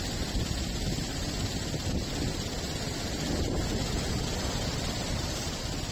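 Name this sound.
surf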